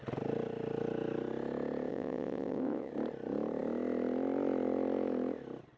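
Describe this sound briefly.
KTM EXC-F 350 enduro motorcycle's single-cylinder four-stroke engine revving up and down under load as the bike ploughs through deep snow, with the throttle closing briefly a few times.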